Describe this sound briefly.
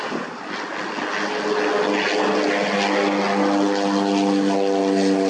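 Cessna Grand Caravan's single turboprop engine and propeller on landing approach, growing steadily louder as the plane nears.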